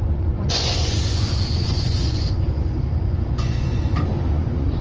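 Isumi 200 series diesel railbus heard from inside, its engine a steady low drone, with a sudden loud hiss of escaping air about a second in lasting almost two seconds, and a shorter hiss near the end.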